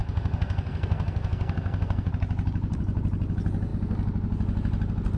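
Boat engine running steadily under way, with a fast, even chugging pulse.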